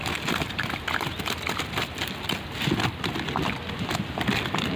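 Irregular light knocks, taps and rattles from a wire-mesh fish trap holding live fish on a boat deck.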